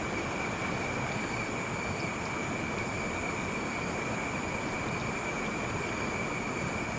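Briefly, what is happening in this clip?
Steady rushing of stream water around a wader's legs, heard close to the surface, with a constant high-pitched whine running underneath.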